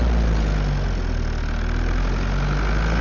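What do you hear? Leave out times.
Low, steady engine-like drone of a homemade model tractor's motor driving over mud.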